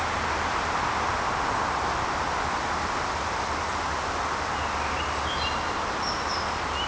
burg/wupper, burger höhe: evangelischer friedhof - the city, the country & me: protestant cemetery
windy afternoon, wind rustling through leaves, traffic noise of L 407
the city, the country & me: june 18, 2011